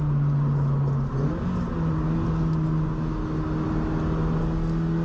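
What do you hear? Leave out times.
Toyota GR86's 2.4-litre flat-four with a Borla S-type cat-back exhaust, heard from inside the cabin while driving, over a steady rumble of road noise. The engine note rises and falls several times.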